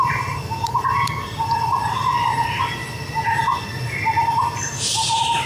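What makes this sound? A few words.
birds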